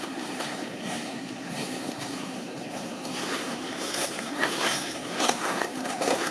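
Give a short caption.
Dry fallen leaves rustling and crackling as they are moved and pressed, over a steady outdoor hiss.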